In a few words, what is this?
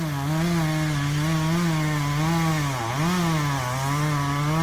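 chainsaw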